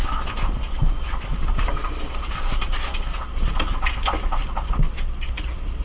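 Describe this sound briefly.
Tabby cat's paws and claws knocking and scraping on a wooden shelf unit as it climbs and rummages about: a run of irregular light taps and scuffs.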